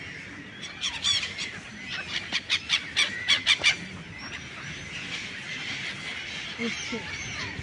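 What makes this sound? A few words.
gull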